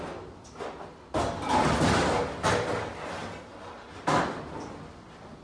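Thin aluminium fuselage skin being manhandled into place over the fuselage frame: a series of clunks, bumps and scrapes of sheet metal, loudest about two seconds in.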